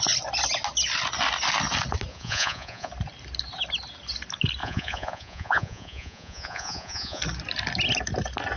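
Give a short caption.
Muscovy ducklings peeping in short high chirps while they dabble and drink from a shallow tub of water, with scattered sharp clicks and small watery splashes as their bills work the water.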